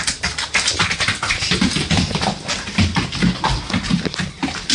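A dog playing rough with a blanket: quick, irregular clicks and scuffles of claws on the floor, mixed with soft thumps and rustling.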